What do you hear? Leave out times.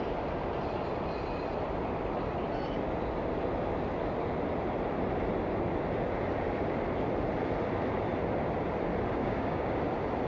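Elevated subway train running along a steel viaduct: a steady, unbroken rumble with faint high wheel squeals now and then, heard through a window opened a crack.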